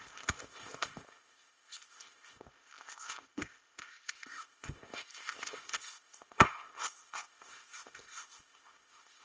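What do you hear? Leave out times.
Axe splitting firewood on a stump chopping block: sharp knocks at irregular intervals, about eight in all, with quieter crunching of footsteps in snow and split pieces being handled between the strikes.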